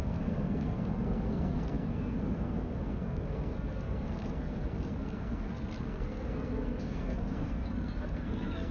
Innsbruck, Waltherpark am Inn Österreich - Frühling am Inn
walther, park, vogel, weide, flugzeug, wellen, wasser, inn, lachen, gespräche, husten, waltherpark, vogelweide, fm vogel, bird lab mapping waltherpark realities experiment III, soundscapes, wiese, parkfeelin, tyrol, austria, anpruggen, st.